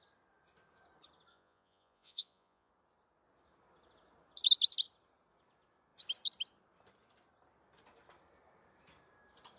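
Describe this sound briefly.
European goldfinch chirping in short, loud, high bursts.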